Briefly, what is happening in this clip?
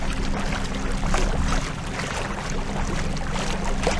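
Water rushing and splashing along the hull of a kayak under way, over a steady low hum from its battery-powered electric motor.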